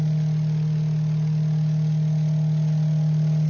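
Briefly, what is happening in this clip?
Vibratory finishing machine running with a loud steady hum and the rattle of its abrasive chips as they stream out through the unloading port.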